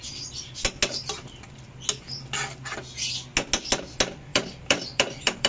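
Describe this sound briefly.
Metal utensil clinking and scraping against a pan while thick ground-meat tomato sauce is stirred.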